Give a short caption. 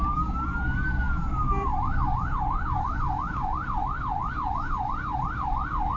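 Ambulance sirens.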